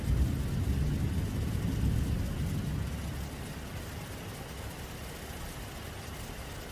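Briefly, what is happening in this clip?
Heavy rain falling steadily, with low rolls of thunder.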